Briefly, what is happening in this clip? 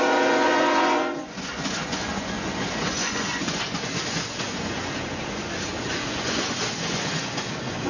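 Horn of a Union Pacific diesel freight locomotive sounding four blasts.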